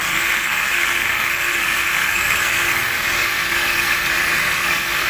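Maruti Alto 800's three-cylinder petrol engine idling steadily with the air conditioning on, under a steady whirring hiss and a faint constant hum. It holds an even idle under the AC load, its misfire cured by new valves and valve seals.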